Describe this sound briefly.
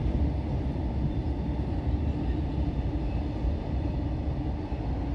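Freight train wagons rolling past at speed, the wheels running on the rails in a steady, continuous din.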